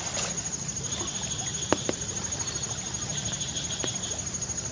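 Riverbank ambience: a steady, high-pitched insect trill over the constant rush of a flooded river, with a few faint clicks.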